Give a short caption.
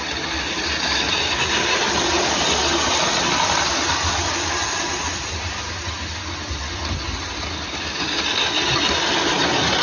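Battery-powered Plarail toy train of the Kintetsu 80000 series Hinotori running on plastic track: a steady whirr of its small motor and gears with a rattle.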